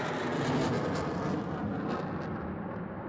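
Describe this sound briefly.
F-16 fighter jet engine roar just after a close pass.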